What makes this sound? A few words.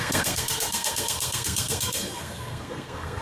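clicking mechanism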